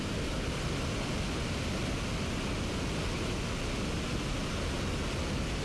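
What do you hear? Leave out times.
Water pouring over a concrete dam spillway into the pool below: a loud, steady rush of falling water.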